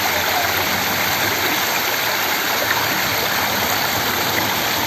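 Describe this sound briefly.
Water pouring from a stone spillway into a pool below, a steady rushing noise.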